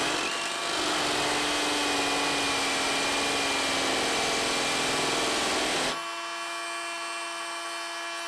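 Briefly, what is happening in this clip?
Ryobi One+ brushless hammer drill running continuously, drilling into a masonry block with a steady gritty whine.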